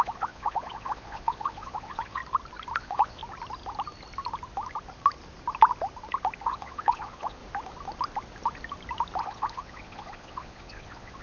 River Skirfare, Litton, Skipton, UK - Roaring river
Hard to believe that yesterday you didn’t want to fall in while walking over the stepping stones. And today you could walk across the river (if you could call it that) without using the stepping stones and you really had to try to get your boots wet.
England, United Kingdom